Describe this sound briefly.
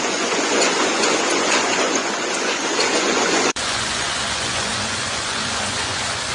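Hail mixed with rain pelting pavement and parked cars: a dense, steady hiss.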